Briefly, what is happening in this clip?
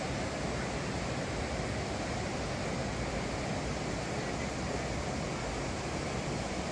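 Steady rushing of a rocky mountain stream and waterfall.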